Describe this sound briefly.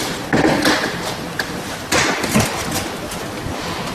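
Plastic wrapping rustling and crinkling in irregular bursts as it is handled and pulled off a bundle of long tubes, with a few sharper knocks.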